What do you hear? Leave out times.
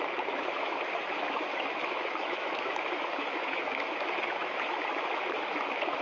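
Small stream spilling down a short rocky cascade into a shallow pool: running water splashing steadily without a break.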